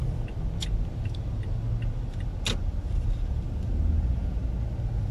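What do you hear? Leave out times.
Low, steady rumble of a 2017 Toyota Tacoma TRD Off-Road on the move, its 3.5-litre V6 and tyre noise heard from inside the cabin. A few brief clicks cut through.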